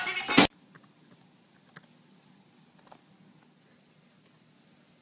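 A loud sound cut off abruptly under half a second in, then a few faint, scattered clicks of fingers typing on a laptop keyboard.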